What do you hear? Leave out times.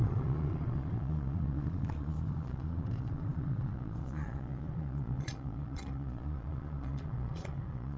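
A steady low engine drone, like a motor vehicle running close by, slowly growing fainter, with scattered short, sharp clicks over it.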